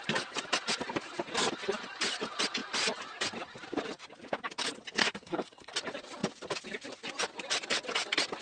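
Irregular knocks, taps and clatter of plywood panels and hand tools being handled and set down.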